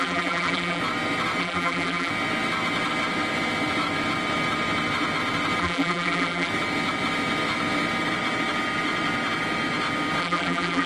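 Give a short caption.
Tour helicopter in flight heard from inside the cabin: engine and rotors running at a steady, unchanging level, with several high whining tones over a constant rumble.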